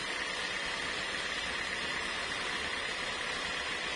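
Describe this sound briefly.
Band sawmill blade cutting lengthwise through a large teak log, running steadily with a constant high whine over the noise of the cut.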